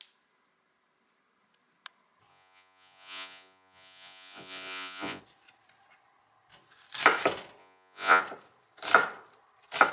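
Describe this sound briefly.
Chef's knife chopping an onion on a wooden cutting board.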